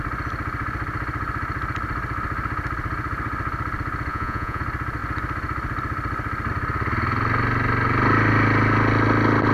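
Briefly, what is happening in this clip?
Kymco MXU 300 ATV engine idling with a steady fast pulse.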